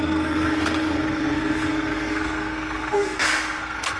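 A steady low electrical hum with one sustained tone, fading slightly, and a short hissing burst about three and a half seconds in.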